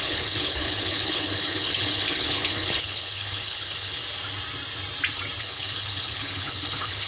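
Kitchen tap running steadily, its stream splashing over a cucumber being rubbed clean by hand and into the sink.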